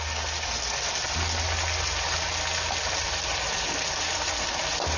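Chopped mixed vegetables (cauliflower, broccoli, carrot, potato) frying in oil and spices in a nonstick pan, a steady sizzle. A single sharp tap about five seconds in.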